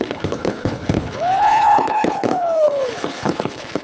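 Fireworks display: a rapid series of sharp bangs and pops from bursting aerial shells. Starting about a second in, a whistle rises, holds and then falls away over nearly two seconds.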